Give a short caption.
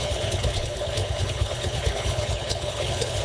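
KitchenAid stand mixer running steadily, its paddle attachment beating butter in a stainless steel bowl.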